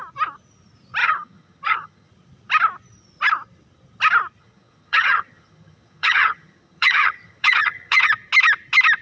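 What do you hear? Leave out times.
Grey francolin calling.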